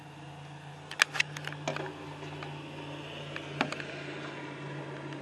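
A steady low machine hum, with a few sharp clicks and knocks of handling noise close to the microphone about a second in, near two seconds and near four seconds.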